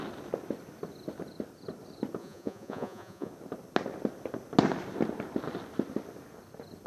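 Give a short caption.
Many fireworks bursting at once: a continuous, irregular run of bangs and crackles overlapping each other, with no let-up.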